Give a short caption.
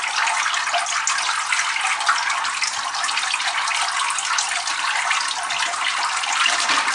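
Aquarium water running and splashing steadily at the surface, with small irregular splashes and rustles as hands work in a plastic fish bag.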